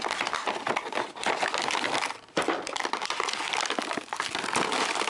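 Clear plastic packaging bags crinkling and crackling as action-camera accessories are handled out of their box, almost without pause, with a short break about two and a half seconds in.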